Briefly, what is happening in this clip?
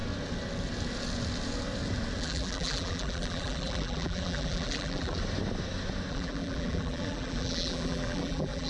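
Caterpillar 320 excavator's diesel engine running steadily under load as it digs and loads laterite, with bursts of clattering soil and gravel from the bucket several times.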